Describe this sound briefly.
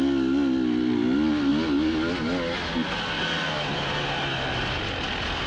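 Enduro dirt bike engine revving up and down as the throttle is worked, heard up close from the rider's position.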